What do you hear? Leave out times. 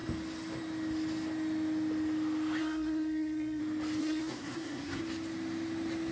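Carpet-cleaning machines running steadily: a rotary single-disc floor machine scrubbing a foamy, shampooed rug, and a wet-dry vacuum. Together they give a constant motor hum whose pitch wavers slightly.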